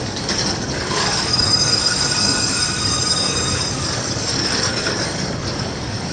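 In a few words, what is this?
train wheels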